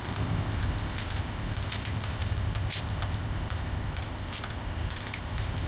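Scattered sharp ticks and clicks at irregular intervals, a few a second, the loudest about one and a half and two and a half seconds in, over a steady low rumble.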